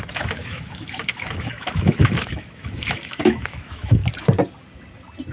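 Fishing net and rope being hauled in by hand over the side of a small wooden outrigger boat: irregular knocks and rustles against the hull, quieter near the end.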